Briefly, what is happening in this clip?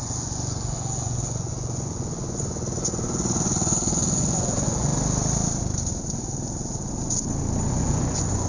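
Steady high insect buzzing over passing road traffic.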